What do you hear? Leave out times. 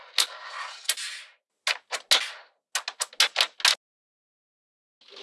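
Small magnetic metal balls clicking sharply as strips of them are snapped into place against one another, at irregular intervals, with short stretches of dense rattling as clusters of balls roll and shift.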